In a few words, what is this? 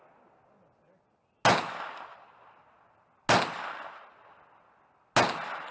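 rifle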